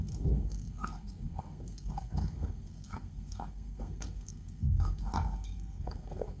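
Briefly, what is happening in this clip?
Close-up biting and chewing of a block of chalk: dry crunching and crackling in the mouth.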